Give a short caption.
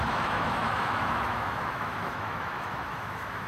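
A vehicle passing on a road.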